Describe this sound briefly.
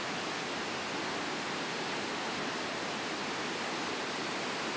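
Whitewater of the Uruguay River rushing through rapids and small falls in a narrow rocky gorge: a steady, even rush of water that never lets up.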